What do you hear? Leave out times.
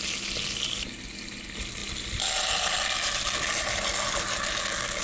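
Butter sizzling in a hot nonstick pot, the hiss building steadily as it melts and foams.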